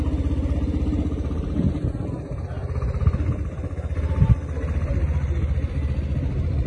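An engine idling steadily with a fast, even low pulsing, and a few short knocks near the middle.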